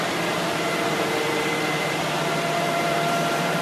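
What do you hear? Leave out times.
Truck-mounted pump unit on a frac truck running steadily while it draws descaling solution from a drum, giving an even mechanical whir with a few steady tones.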